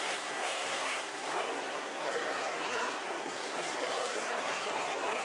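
A pack of RaceSaver 305 winged sprint cars racing, their V8 engines running loud and continuous as the cars pass by together.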